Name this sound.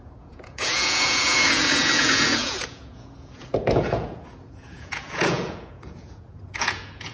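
drill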